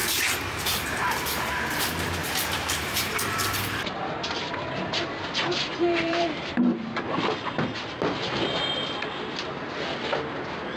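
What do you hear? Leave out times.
Location sound of people walking and moving about, with footsteps, scattered knocks and indistinct voices.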